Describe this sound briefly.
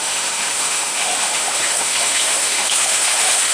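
Water from a small tiered stone fountain splashing and trickling into its round basin, a steady hiss that grows louder as it comes closer.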